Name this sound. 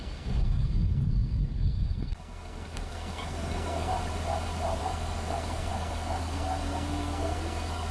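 engine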